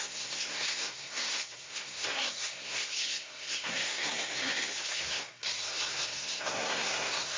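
Bissell Steam Shot handheld steam cleaner spraying a loud jet of steam, a hiss that rises and falls with a brief break about five seconds in.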